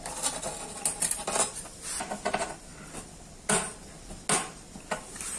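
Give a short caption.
Sharp clicks and taps of a screwdriver against the open sheet-metal case of a satellite set-top box, with softer scraping and handling in between.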